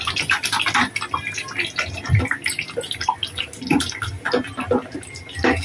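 Wooden spatula working through thick chicken chaap gravy in a metal pot, lifting a piece out: faint wet squelches and scattered light clicks against the pot.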